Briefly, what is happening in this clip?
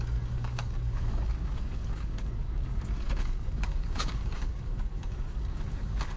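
4x4 vehicle driving on a rough unpaved logging road: a loud, steady low rumble of engine and tyres, with knocks and rattles now and then from the rough surface.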